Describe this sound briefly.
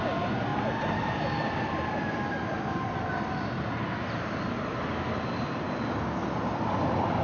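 Fire engine sirens wailing as a 2010 Ferrara Ember pumper drives away on a call, fading a little, with one tone slowly falling in pitch.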